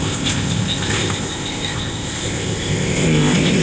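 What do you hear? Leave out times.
A motor engine running steadily.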